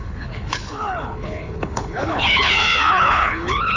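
A softball bat hitting the ball with one sharp crack a little under a second in, followed by several voices shouting with high, falling calls, loudest in the second half.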